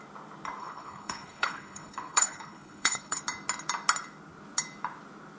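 Metal spoon clinking against the inside of a ceramic mug while stirring cocoa: about a dozen sharp, uneven clinks, coming thickest in the middle.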